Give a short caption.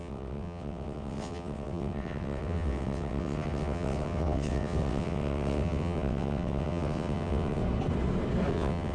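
Keisei Skyliner train pulling away and gathering speed, heard on board. The running noise grows steadily louder, with a faint motor whine rising in pitch and scattered sharp clicks from the wheels and track.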